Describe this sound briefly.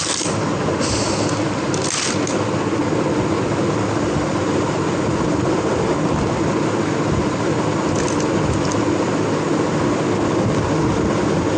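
Crinkling and rustling of a cardboard toy box and its thin clear plastic tray being handled, in several bursts.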